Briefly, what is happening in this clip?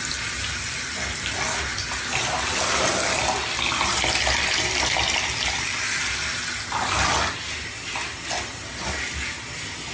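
Water spraying from a handheld shower head into a bathtub, the hiss swelling and dipping as the spray moves. A few sharp knocks.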